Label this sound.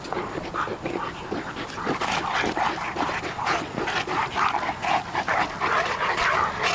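dog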